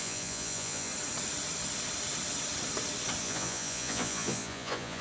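Steady high hiss of compressed air in a Koyo grinder's automated loading station, cutting off suddenly about four and a half seconds in. A few light mechanical clicks sound just before the hiss stops.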